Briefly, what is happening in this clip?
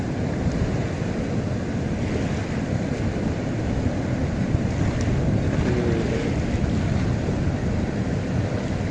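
Steady rush of fast-flowing river water pouring out through a concrete sluice outlet, with wind buffeting the microphone.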